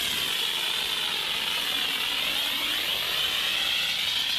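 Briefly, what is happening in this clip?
High-pressure wash lance at a self-service car wash spraying foam against a vehicle's underside and tyre.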